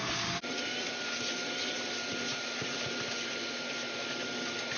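Wet/dry shop vacuum running steadily, a rushing whine as its hose sucks up metal drill shavings. Just under a second in, the pitch of the whine shifts suddenly, then holds steady.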